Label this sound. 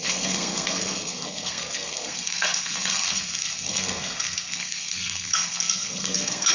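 fried rice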